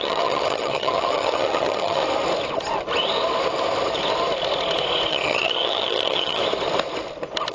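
Radio-controlled 4x4 truck driving over rough dirt, heard from a camera riding on it: a high motor and gear whine that rises and falls with the throttle, over the rough noise of the tyres and chassis on the ground.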